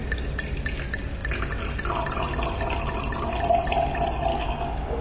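Red wine poured from a bottle into a wine glass: a run of small splashes and drips, then a steadier trickle into the glass from about two seconds in that fades out near the end.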